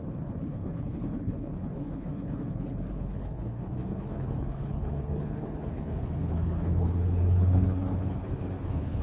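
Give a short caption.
Steady road and engine noise heard from inside a moving car.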